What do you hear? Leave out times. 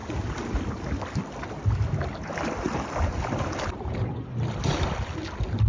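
Seawater sloshing and splashing around a boat and a swimmer, with wind on the microphone and occasional low knocks.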